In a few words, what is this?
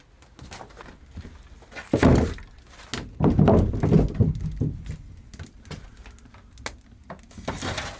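stones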